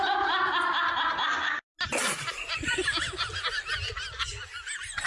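A person laughing in rapid pulses for nearly two seconds, cut off abruptly. After a short gap, a quieter run of snickering laughter follows.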